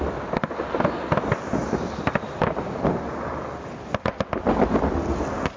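Aerial firework shells bursting in rapid succession: sharp bangs over a continuous dense crackle, with a quick cluster of bangs a little past the middle.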